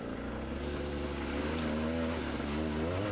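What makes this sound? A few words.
dirt bike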